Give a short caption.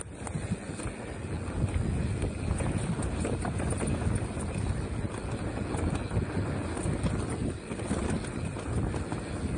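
Mountain bike descending a dirt trail at speed: steady wind noise buffeting the action camera's microphone over the rumble of knobby tyres on packed dirt, with small rattles and clicks from the bike over bumps.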